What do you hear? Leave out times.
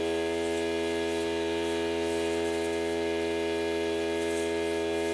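A steady engine drone holds one unchanging pitch with many overtones.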